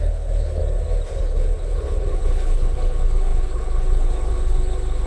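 Low suspense drone: a heavy rumble with a few sustained tones that slowly sink in pitch over the first three seconds, under a thin steady high whine.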